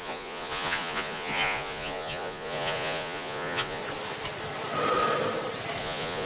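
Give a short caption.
Insects calling steadily in a continuous high-pitched buzz, with a few faint clicks.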